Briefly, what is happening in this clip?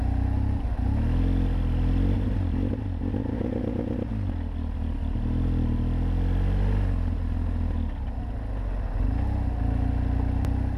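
Heavy adventure motorcycle being ridden, its engine running under a deep, steady rumble of wind on the helmet-mounted microphone, with the engine note rising and falling a few times.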